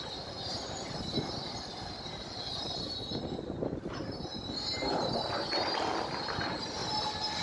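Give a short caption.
Crawler bulldozer working: its steel tracks squeal and clank over the steady run of the diesel engine.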